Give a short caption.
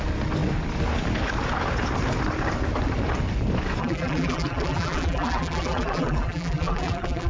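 Heavy wind buffeting the microphone of a camera riding on a mountain bike as it descends a trail, with a steady low rumble and scattered rattles and clicks from the bike over rough ground.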